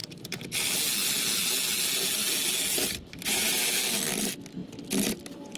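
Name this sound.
cordless ratchet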